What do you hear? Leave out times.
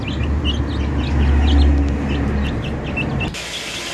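Twenty-day-old chicks peeping, many short high cheeps in quick succession, over a low rumble.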